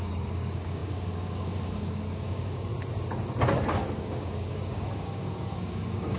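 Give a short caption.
Hitachi hydraulic excavator's diesel engine running steadily under load as the machine works.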